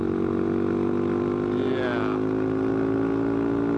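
Motorcycle engine running steadily while riding, its pitch easing slightly lower over the few seconds.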